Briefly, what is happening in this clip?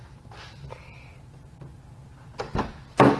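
A side door of a 1995 Toyota Land Cruiser Prado being opened: faint handling knocks.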